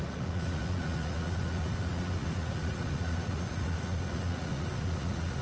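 Steady low rumble of Airbus A320 flight-deck noise, engines and airflow as reproduced in a training simulator, with the engines at approach thrust and a faint steady high whine above it.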